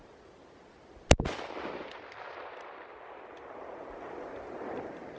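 A single shot from a Sauer 200 STR bolt-action rifle about a second in, its echo fading slowly over several seconds. A few light clicks come near the end.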